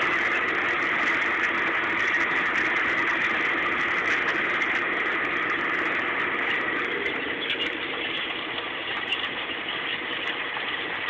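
John Deere 6930 tractor's six-cylinder diesel engine running steadily while ploughing, heard from inside the cab; a little quieter in the second half.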